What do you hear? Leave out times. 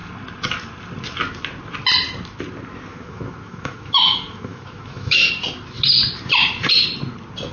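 Jack Russell terrier chewing a red rubber squeaky toy, making it squeak again and again in short, irregular squeaks.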